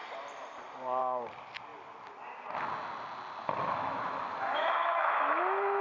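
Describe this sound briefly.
Sounds of a futsal match in a sports hall: voices shouting.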